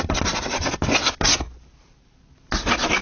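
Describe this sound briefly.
Chalk writing on a chalkboard.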